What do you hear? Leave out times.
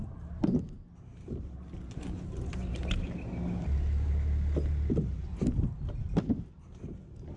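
BMX bike being ridden on concrete obstacles: a string of sharp knocks and clanks from the bike hitting and landing, over a steady low rumble.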